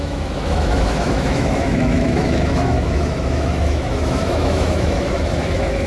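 Go-karts running on the track, one passing close by: the kart's motor sound swells about half a second in, holds, and eases off near the end.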